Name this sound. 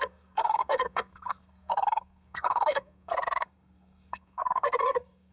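turkey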